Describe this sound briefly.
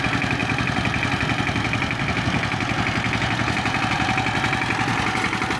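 Diesel power tiller's single-cylinder engine running steadily under load, with a fast, even beat.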